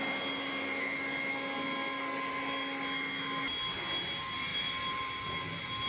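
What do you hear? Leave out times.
Handheld electric leaf blower running steadily, a rush of air with a steady whine, blowing dust out of a stripped car shell.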